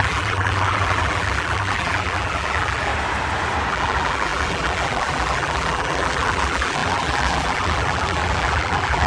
Rathauspassage parking garage bridge
ambient soundscape from the bridge of the parkplatz, Aporee workshop
Germany